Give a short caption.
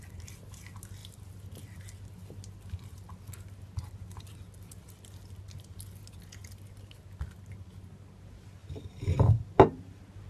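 Hands handling raw mackerel pieces, rubbing dry seasoning into them in a plastic dish: soft, faint wet crackling and rustling. A few sharp knocks break in.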